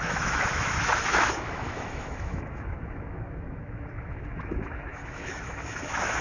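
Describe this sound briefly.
Wind rumbling on the microphone, with bay water washing against the shore in a few soft surges.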